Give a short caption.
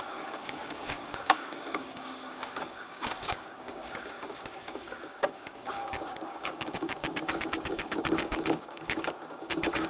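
Aerosol can hissing as it sprays the drive shaft bolts at the differential.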